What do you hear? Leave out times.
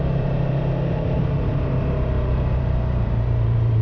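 Motorcycle engine running at a steady cruise, its pitch easing off and picking up a little now and then, over a constant rushing noise.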